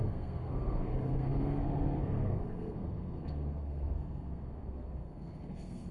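Ford Crown Victoria Police Interceptor's 4.6-litre V8 engine and road noise heard from inside the cabin while driving, a steady low drone; the engine is running smoothly on freshly replaced spark plugs. A few short clicks near the end.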